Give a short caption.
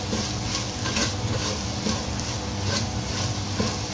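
Spatula scraping and stirring a thick, dry masala in a nonstick pot, in repeated short strokes with a few sharp knocks against the pot.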